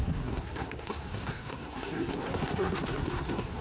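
Several indistinct voices of football players and coaches talking and calling out, with a few sharp claps or knocks mixed in.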